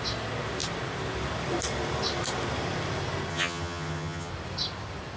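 Cooked crab shell cracking and snapping as it is pulled apart by hand: about half a dozen sharp cracks, a second or so apart, with small wet squelches, over a steady low background hum.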